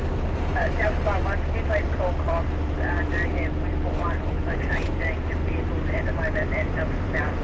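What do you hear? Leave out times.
MAN 4x4 truck's diesel engine running steadily as the truck drives at town speed, a loud, constant low drone.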